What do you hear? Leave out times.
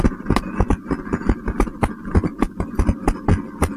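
Engine of a 1969 Alfa Romeo Spider, a twin-cam four-cylinder with an Alfaholics exhaust, heard from the open car.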